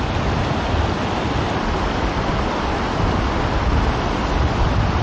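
Steady rush of river water running over rocks and through the rapids below a spillway.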